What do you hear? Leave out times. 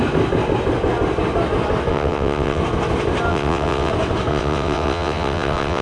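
Outdoor ambience of a busy pedestrian street: a steady, dense noise heavy in the low end that flickers constantly, with people walking by.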